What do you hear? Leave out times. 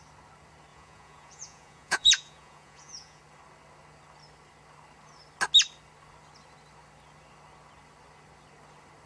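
Marmot calling.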